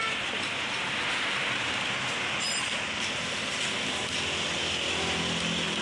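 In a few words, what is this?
traffic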